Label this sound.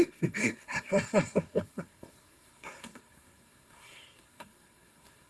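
voice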